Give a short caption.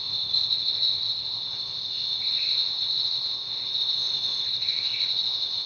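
Insects droning in a loud, steady, high-pitched chorus.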